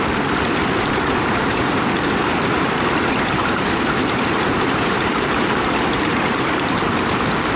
Valley with streamlets. Winds roaring above.